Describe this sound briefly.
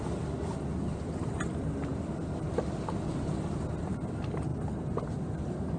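Towboat's engine running steadily under way while pulling a yacht on a tow line, with wind and water rushing past the hull.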